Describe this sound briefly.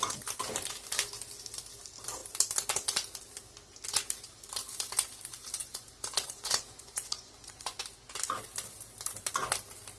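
Bacon strips frying in a skillet, crackling and popping irregularly.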